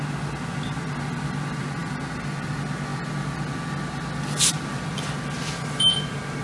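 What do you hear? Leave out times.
Steady low hum of room background.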